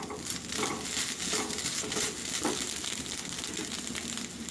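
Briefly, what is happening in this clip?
Silicone spatula stirring and spreading freshly grated coconut in a kadai over a gas flame.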